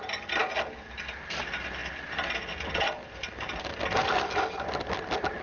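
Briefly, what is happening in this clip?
Irregular clanking, scraping and rattling of a steel crucible shank being handled while it lifts and carries a red-hot crucible, picked up by a camera mounted on the shank itself, so every knock of the metal frame comes through close and loud.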